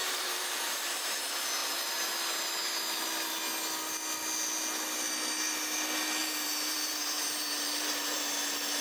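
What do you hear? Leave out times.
VEVOR 1800 W portable table saw ripping wood, its motor note steady under load.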